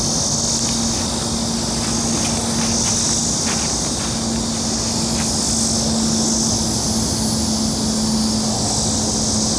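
Steady outdoor ambience: a high insect buzz that swells and fades every second or two, over a steady low hum and a low rumble of wind on the microphone.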